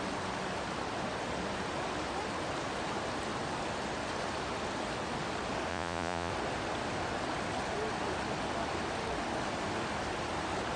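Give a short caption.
Shallow river rushing steadily over rocks in a riffle: a constant, even rush of water.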